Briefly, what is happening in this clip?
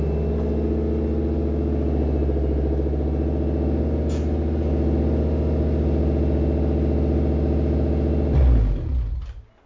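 A few clicks and knocks.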